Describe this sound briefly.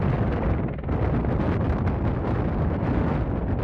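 Bell Boeing V-22 Osprey tiltrotor hovering low in helicopter mode, its two big proprotors and engines running loud and steady, with a rapid pulsing beat from the blades.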